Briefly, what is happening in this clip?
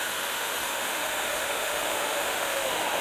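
BeiHong 21V cordless 6-inch pruning chainsaw cutting through a log, its motor pitch sagging under load.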